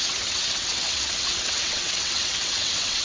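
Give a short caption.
Steady high-pitched outdoor hiss of natural ambience.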